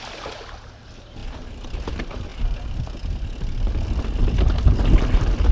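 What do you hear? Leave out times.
Santa Cruz Bronson C mountain bike ridden along dirt singletrack: tyres rumbling and crunching over the trail with frequent knocks and rattles from the bike.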